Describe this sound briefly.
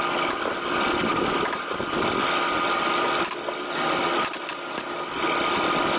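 Steady mechanical running noise with a few light clicks scattered through it.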